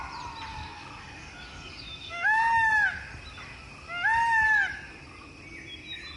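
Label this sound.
peafowl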